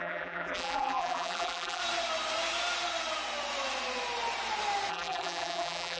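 Chainsaw engine running loud, its pitch sliding slowly down over several seconds after it starts abruptly about a second in: a haunted-house actor's chainsaw scare.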